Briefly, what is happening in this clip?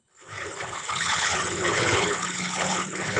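Wooden paddles stirring and scraping dry wheat roasting in a large iron karahi.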